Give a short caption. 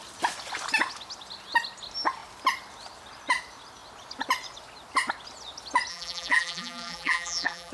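Common moorhen calls.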